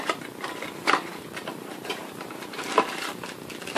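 Hands handling plastic packaging, with irregular rustling and crinkling and a few louder crackles near the start, about a second in, about three seconds in and at the end.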